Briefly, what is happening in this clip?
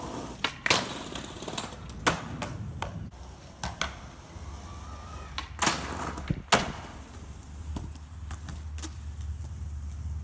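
Skateboard wheels rolling on concrete with a low rumble, broken by many sharp wooden clacks of the board's tail popping and the board landing.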